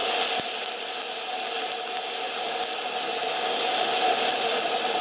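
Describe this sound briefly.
Stick-welding arc running a 3/32" 7018 low-hydrogen rod along the crack in a cast iron boat exhaust manifold, crackling and hissing steadily over a steady hum.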